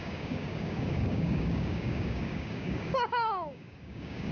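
Thunder rumbling, swelling a second or two in and fading, over steady rain. About three seconds in, a person gives a short exclamation that falls in pitch.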